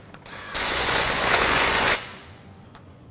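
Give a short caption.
Cordless power driver with a socket running down the bolts of a Ferguson tractor's hydraulic top cover.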